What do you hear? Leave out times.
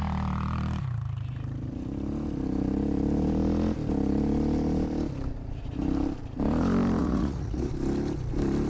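Yamaha Raptor 700 ATV's single-cylinder four-stroke engine running hard under throttle.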